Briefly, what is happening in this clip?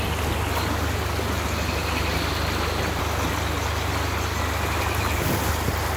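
Steady outdoor background noise with a heavy low rumble and an even hiss, no distinct events.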